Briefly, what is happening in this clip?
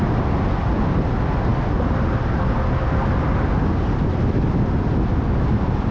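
Steady road noise of a car being driven through city traffic: a constant low rumble of tyres and engine.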